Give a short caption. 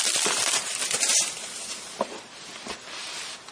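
Clear plastic shrink-wrap being slit, torn and peeled off a boxed tablet, crinkling.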